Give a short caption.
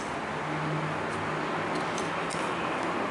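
A few light metallic clicks from a stethoscope being handled, over a steady hiss.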